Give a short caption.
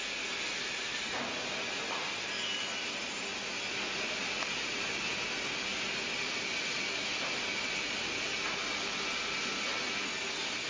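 Sawmill machinery running with a steady hiss and hum, with a few short knocks spread through it.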